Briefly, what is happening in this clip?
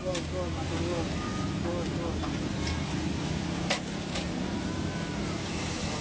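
A bus's diesel engine idling close by with a steady low rumble, and faint voices in the background.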